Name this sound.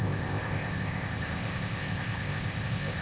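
turboprop engine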